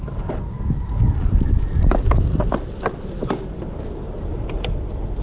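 Scattered sharp clicks and knocks, irregularly spaced, over a low rumble of wind, as a bicycle is walked up a steep road.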